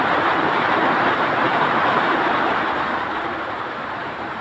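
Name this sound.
rain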